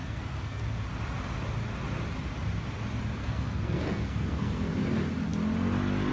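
A motor vehicle engine running over a steady low rumble, its hum swelling and growing louder about four and a half seconds in.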